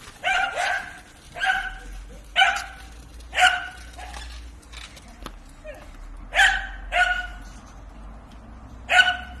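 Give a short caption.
A dog barking repeatedly, about ten short barks, often in quick pairs.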